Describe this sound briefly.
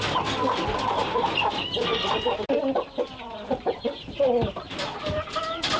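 A flock of domestic chickens clucking, many birds calling over one another without a break.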